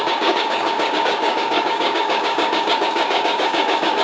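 Electric sewing machine running steadily while sewing a zigzag stitch: rapid, even needle strokes over a steady motor whine, cutting off at the very end.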